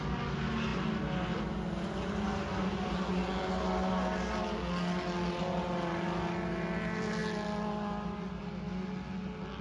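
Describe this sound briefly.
Several small dirt-track race cars' engines running around the oval, with pitches that keep rising and falling as the cars accelerate and pass.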